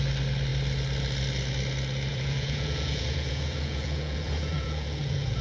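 Backhoe loaders' diesel engines running, with a reversing alarm beeping a few times from about halfway through.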